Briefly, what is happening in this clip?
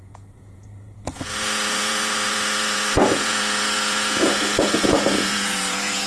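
Electric toothbrush switching on after a few light clicks and running with a steady buzz, its brush head scrubbing the bench grinder's painted switch housing to clean off marking. The buzz wavers in pitch as the brush is pressed and moved.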